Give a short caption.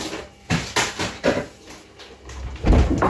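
Irregular light clicks and knocks of kitchen utensils and dishes being handled.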